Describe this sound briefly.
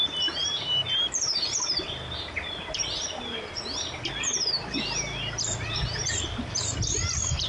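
Many birds chirping and singing at once, quick overlapping chirps and trills, over the steady babble of a river.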